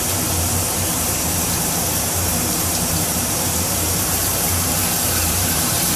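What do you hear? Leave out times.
Handheld shower head spraying water.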